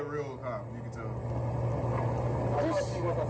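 Several people talking, half-heard, over the steady low hum of a running vehicle engine.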